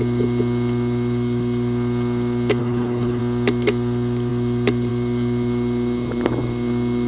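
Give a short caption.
A failing hard drive clicking irregularly over a steady hum.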